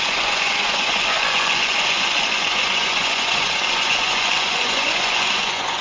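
Light-up toy spinning top whirring as it spins on a tile floor: a steady, hissing whirr that fades near the end.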